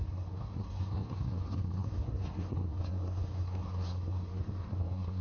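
Boat engine running steadily, a continuous low drone, with scattered faint clicks over it.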